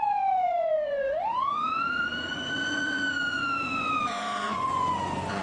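Fire engine siren wailing: the pitch falls, swoops back up, then slowly falls again. A short horn blast sounds over it about four and a half seconds in, and the sound cuts off abruptly just before the end.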